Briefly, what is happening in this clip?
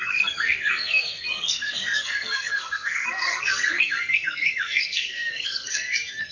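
Many caged white-rumped shamas (murai batu) singing at once in competition: a dense, unbroken tangle of rapid high whistles, trills and chattering phrases overlapping one another.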